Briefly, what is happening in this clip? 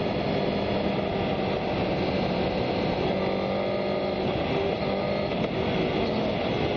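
Road-racing motorcycle's engine under way on track, heard from a camera mounted low on the bike, with wind rush.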